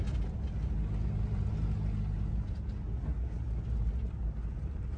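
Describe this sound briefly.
In-cab noise of a Land Rover Discovery with a 200Tdi turbo diesel driving over a rough dirt trail: a steady, loud low engine drone, with knocks and rattles from the bumpy track.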